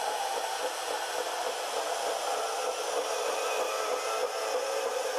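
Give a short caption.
Milwaukee M12 FUEL brushless compact band saw cutting through thick metal tubing with its 12/14 TPI thin-metal blade, running steadily under load without bogging down.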